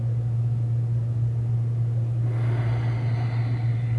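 A steady low hum of room tone. About two and a half seconds in comes one soft breath, lasting under two seconds, close to a lapel microphone.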